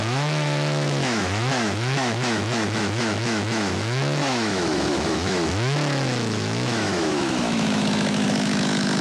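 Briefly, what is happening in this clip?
Chainsaw cutting into a dead white pine trunk to make the hinge for a felling cut: the engine runs at high revs.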